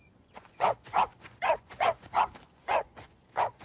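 Corgi barking: seven short barks, roughly two a second.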